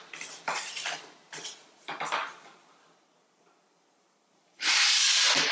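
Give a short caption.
A sheet of paper being handled and folded on a tabletop.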